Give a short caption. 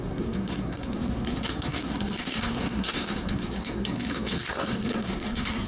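Trading-card pack wrapper being torn open and crinkled by hand.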